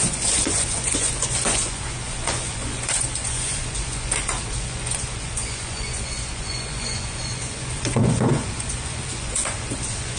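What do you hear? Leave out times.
Crackling and rustling of packing tape, plastic wrap and a cardboard box being torn open and handled, with many small irregular clicks.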